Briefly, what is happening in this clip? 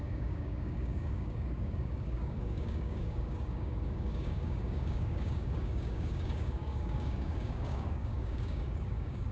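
Volvo B7TL double-decker bus under way, heard from the upper deck: its Volvo D7C diesel engine runs steadily under road and body noise, with a faint whine from the ZF Ecomat gearbox.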